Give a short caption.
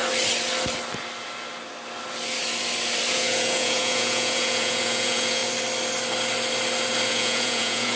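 Hoover Elite Rewind upright vacuum cleaner running, a steady motor whine over rushing air that shifts in tone and loudness as it works.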